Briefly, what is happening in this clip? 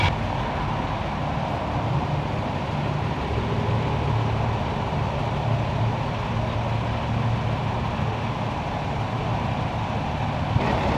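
Emergency vehicles idling amid freeway traffic noise.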